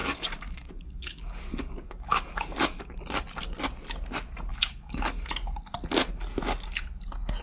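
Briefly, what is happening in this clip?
Close-miked chewing of crunchy pickles: wet crunches and mouth clicks in an irregular, continuous stream.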